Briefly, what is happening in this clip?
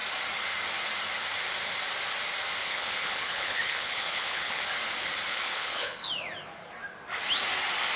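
High-speed air-turbine dental handpiece with ceramic bearings spinning a bur.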